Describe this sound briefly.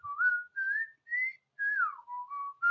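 A person whistling a tune.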